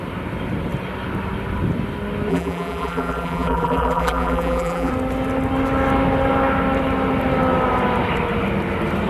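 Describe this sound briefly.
Distant engine drone over a steady outdoor rumble.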